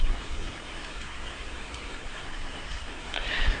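A few faint computer mouse clicks over a steady low hiss, with a low thump at the very start.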